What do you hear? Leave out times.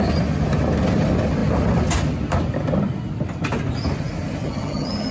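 Mack LR rear-loader garbage truck running with a steady engine note, with scattered clanks and knocks from the collection work at the rear.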